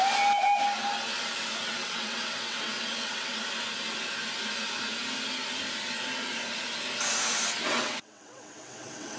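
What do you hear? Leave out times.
A Hunslet Austerity 0-6-0ST saddle tank steam locomotive hauls its train, heard from a carriage window as a steady rush of running noise and steam.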